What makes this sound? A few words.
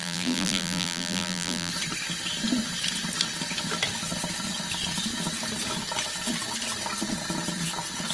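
water tap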